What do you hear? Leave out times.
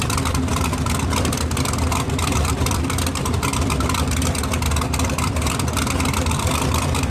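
Drag racing car engine running loudly with a lumpy, pulsing idle.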